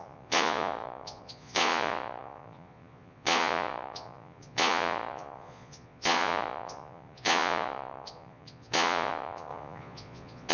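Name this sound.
carbine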